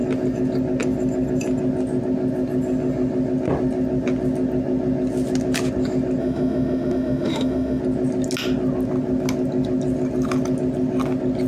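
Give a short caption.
Close-up mouth sounds of chewing soaked lumps of chalk: soft squishy, wet clicks and small crunches.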